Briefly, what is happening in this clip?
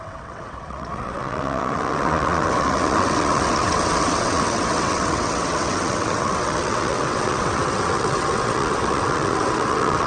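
JCB 3DX backhoe loader's diesel engine running under load as its big tyres churn through shallow water, throwing up heavy splashing spray.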